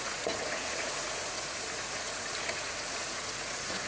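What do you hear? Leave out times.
Chicken pieces deep-frying in very hot oil in a pot, giving a steady sizzle.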